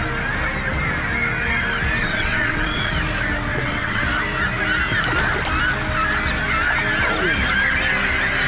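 A large flock of gulls calling continuously, many high cries overlapping into a steady clamour.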